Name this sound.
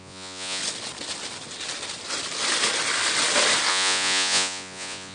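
plastic bag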